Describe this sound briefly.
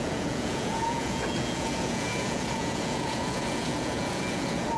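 Steady rumble and hiss of a vehicle in motion.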